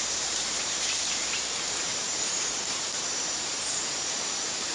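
Small dry-grass and kindling fire burning faintly: a steady hiss with a few soft crackles scattered through it, one a little louder near the end.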